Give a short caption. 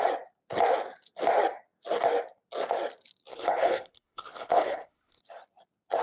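Chef's knife slicing a peeled yellow onion into thin slices on a plastic cutting board.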